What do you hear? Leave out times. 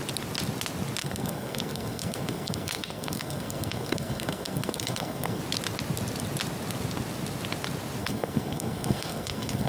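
Wood campfire crackling, with irregular sharp pops and snaps scattered throughout over a faint hiss.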